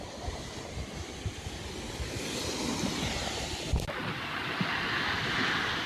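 Gulf surf washing onto a sandy beach with wind buffeting the phone's microphone. A single sharp click comes about three and a half seconds in, after which the surf hiss is brighter and a little louder.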